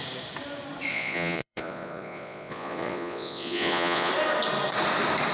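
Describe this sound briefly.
Badminton play in a large indoor hall: repeated sharp racket-on-shuttlecock hits, echoing in the hall, with spectators' voices and shouts between them.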